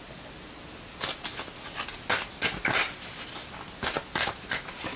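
A deck of cards being shuffled and handled in the hands: a string of short, uneven papery flicks and snaps starting about a second in.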